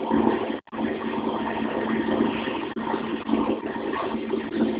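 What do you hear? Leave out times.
Fire apparatus running, a steady engine hum under a continuous rushing noise.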